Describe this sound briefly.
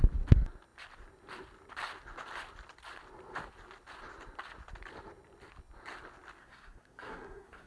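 Footfalls of someone running on a leaf-covered woodland path, repeated steadily.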